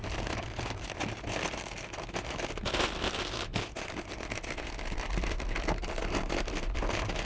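Clear polythene dust bag crinkling and rustling as it is pushed down into a vacuum cleaner's plastic container and folded over the rim, a steady run of small crackles.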